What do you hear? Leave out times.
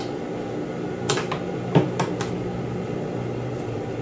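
Industrial sewing machine humming steadily, with two bursts of stitching.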